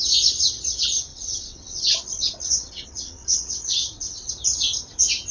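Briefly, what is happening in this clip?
Weaver birds chattering.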